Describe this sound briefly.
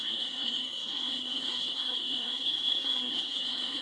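Freight train tank cars rolling past on the rails, a steady rumble with a continuous high-pitched ringing tone over it.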